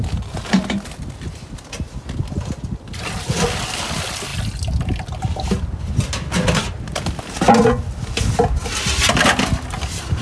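Maple sap poured from a galvanized metal sap bucket into a plastic 5-gallon pail, a steady splashing pour. About seven seconds in come several sharp clanks as the metal bucket and its lid are handled.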